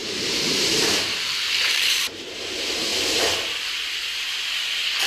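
Die-cast 1/64 scale cars rolling fast down an orange plastic Hot Wheels track: a loud, hissing rattle of small wheels on plastic track that swells and drops several times as the cars pass.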